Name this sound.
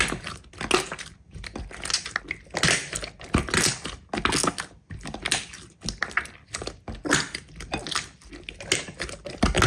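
slime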